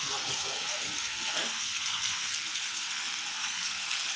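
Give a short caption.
Heavy rain falling on wet paving tiles, a steady even hiss.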